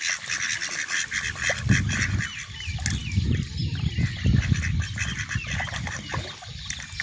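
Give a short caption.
A flock of domestic mallard-type ducks feeding in shallow water.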